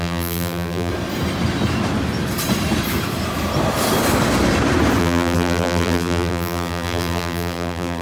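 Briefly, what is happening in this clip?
Freight train of tank cars rolling past close by: steel wheels clacking over the rail joints over a steady rumble, with many sharp clicks.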